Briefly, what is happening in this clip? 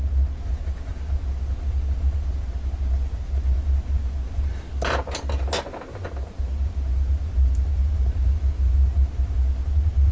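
A low steady hum throughout.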